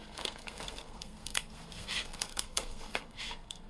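Packing material crinkling and rustling, with irregular small clicks, as hands rummage in a cardboard box and lift out a plastic pot.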